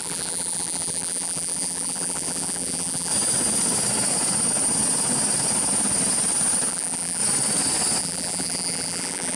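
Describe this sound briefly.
Gauge 1 live-steam model of an LSWR Adams Radial tank locomotive running with its coaches.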